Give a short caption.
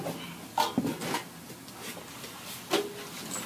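Sheet-metal blower housing with its squirrel-cage wheel being handled and slid into an air handler's blower compartment: an irregular scatter of knocks and clunks of metal against metal.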